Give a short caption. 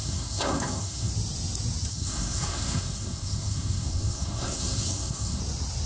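Metal tongs clicking and scraping against an iron grill grate while chicken gizzards are turned: a few sharp, irregular clicks. Under them runs a faint, steady sizzle of the meat grilling.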